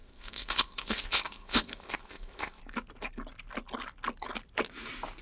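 A woman chewing grilled eel, with a rapid, irregular run of crisp crunches.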